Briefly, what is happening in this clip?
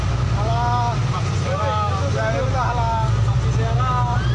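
Passenger boat's engine running steadily at cruising speed: a loud, unchanging low drone.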